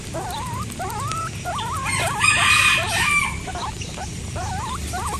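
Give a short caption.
Animals calling: a rapid run of short clucking, chirping calls.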